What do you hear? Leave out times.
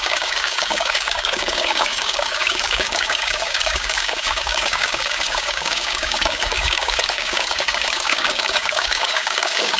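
Water pouring steadily into the head of a small hose-fed gold sluice and running down its mat.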